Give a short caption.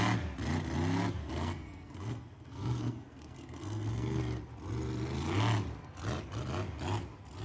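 Monster truck engine revving hard again and again.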